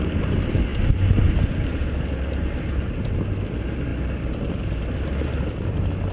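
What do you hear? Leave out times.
A 2002 Chevrolet Silverado's Duramax 6.6-litre V8 turbodiesel pickup driving on a snowy track, heard as a steady low rumble. Wind buffets the microphone of the camera mounted on the outside of the truck.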